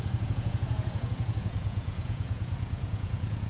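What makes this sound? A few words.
motorcycle engine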